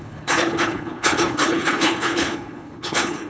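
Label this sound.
knocking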